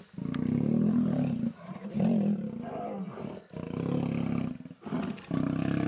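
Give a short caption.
Male lions growling and roaring in a fight, a long run of short, harsh, loud calls with brief breaks between them.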